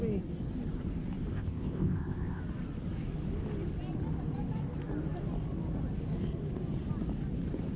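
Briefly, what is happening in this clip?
Steady rumble of wind and movement on a neck-mounted action camera's microphone as the wearer skates, with scattered chatter of other skaters on the rink.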